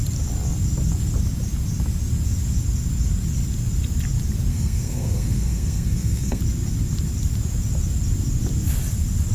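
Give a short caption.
Water lapping and sloshing around a kayak hull as a low steady rumble, with a steady high hiss above it and a few scattered faint clicks and taps.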